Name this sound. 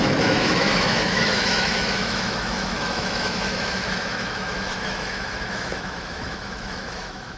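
motor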